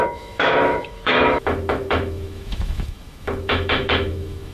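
Hand knocking on the square steel tubes of a welded lathe frame. First come three loud knocks that ring briefly like hollow tubing. From about three and a half seconds in comes a quicker run of softer, duller knocks on tubes filled with a gravel-and-sand mix, which damps the ringing.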